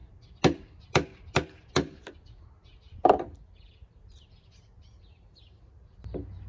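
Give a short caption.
Mallet striking a chisel, chopping the waste out of a box joint.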